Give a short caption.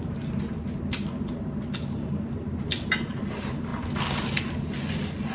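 Close-up mouth sounds of eating spicy instant noodles: slurping and wet chewing in short strokes.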